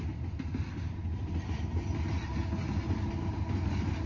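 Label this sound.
train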